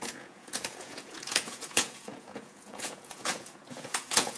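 Thin plastic shrink wrap being torn and peeled off a trading-card box, crinkling in quick irregular bursts with a few louder crackles.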